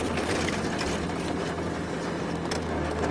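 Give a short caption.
Vauxhall Nova 1.3SR rally car's four-cylinder engine heard from inside the cabin, running at low speed with a steady note.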